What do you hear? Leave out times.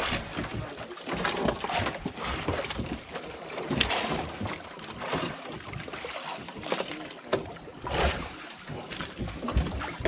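Irregular rustling and knocking from a fishing rod and spinning reel being handled, over water and wind noise around a small boat at sea.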